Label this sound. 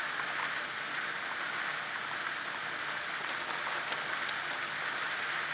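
rain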